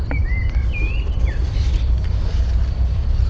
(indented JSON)
{
  "title": "Piramida, Maribor - solstice meadow",
  "date": "2013-06-21 05:08:00",
  "description": "early morning annual summer solstice variation of ”aleatory leaf novel”",
  "latitude": "46.57",
  "longitude": "15.65",
  "altitude": "385",
  "timezone": "Europe/Ljubljana"
}